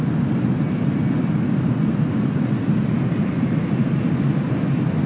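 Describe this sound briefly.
Steady running noise inside the passenger cabin of a Tokaido Shinkansen N700A-series train: a constant low rumble with a faint high whine above it.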